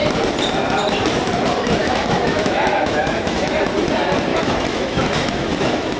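Boxing gloves punching a heavy bag: a run of repeated thuds, over the chatter of a busy gym.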